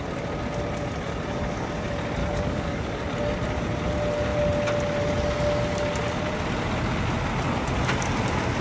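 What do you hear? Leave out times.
Diesel ready-mix concrete truck approaching, its engine running and getting steadily louder as it comes closer, with a steady whine under the rumble.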